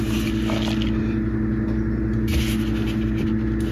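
A steady low electrical hum, with faint soft rustling and a light scrape from shredded cheese being spread by hand over the top of a lasagna in an aluminium foil pan.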